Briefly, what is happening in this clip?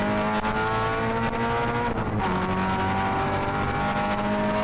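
Opel Astra rally car's engine heard from inside the cockpit, pulling hard through the gears with the pitch climbing in each gear and dropping at each upshift.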